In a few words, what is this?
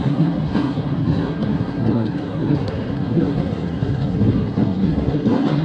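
car engine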